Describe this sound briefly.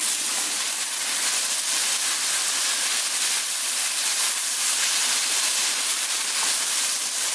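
Mushrooms cooking in a frying pan on a gas stove, with a steady sizzling hiss.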